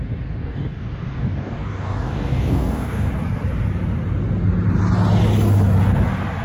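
A car passing close by on the road: engine hum and tyre noise swell to a peak about five and a half seconds in, then fade.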